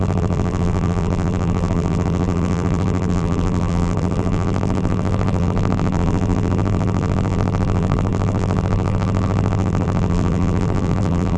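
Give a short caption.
Helicopter in flight: the steady, unbroken drone of rotor and engine, with a strong low hum and a set of fixed higher tones.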